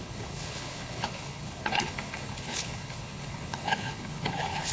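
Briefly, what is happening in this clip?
Scattered small clicks, taps and rustles of hands handling a plastic bottle, string and bamboo sticks while setting a trap.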